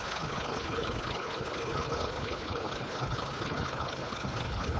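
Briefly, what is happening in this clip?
The straight-six engine of a 1920s Springfield Rolls-Royce Silver Ghost idling steadily, just after being started.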